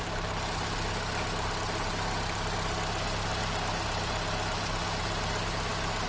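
Opel Combo's petrol engine idling steadily with a cable at the throttle body unplugged, which has made the stuttering, shaking engine run better at once.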